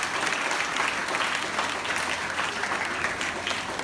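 Audience of seated students applauding, steady dense clapping throughout.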